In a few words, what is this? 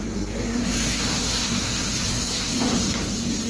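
engine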